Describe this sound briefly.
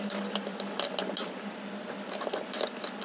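Metal fork clinking and scraping against a ceramic bowl and on toast while mashing and spreading avocado: a string of irregular sharp clinks with short quiet gaps between.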